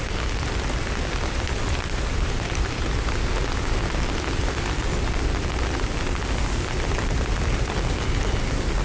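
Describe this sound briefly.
Steady rain falling on leaves and a wet road, with scattered sharp drop hits close by and a low rumble underneath.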